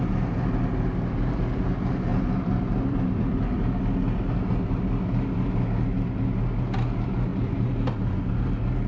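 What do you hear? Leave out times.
Yamaha R6 inline-four engine running steadily at low revs.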